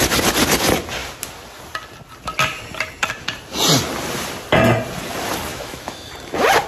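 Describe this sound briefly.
A taped zipper on a nylon vest pocket being pulled open.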